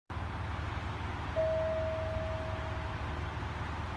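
A JR Kyushu KiHa 200 diesel railcar standing with its engine idling, a steady low rumble that cuts in after a moment of silence. About one and a half seconds in, a single clear tone sounds and fades away over under two seconds.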